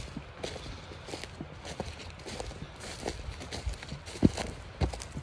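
Footsteps crunching irregularly over dry pine-needle and leaf litter on a forest floor, with one sharper crunch about four seconds in.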